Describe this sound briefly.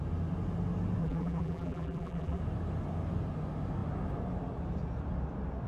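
Steady city street traffic heard from the roof of a car.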